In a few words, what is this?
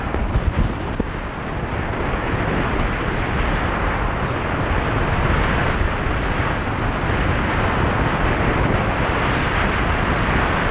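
motorcycle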